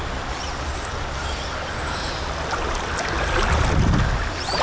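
Steady rush of a shallow, rippling river, with a low buffeting of wind on the microphone that swells about four seconds in.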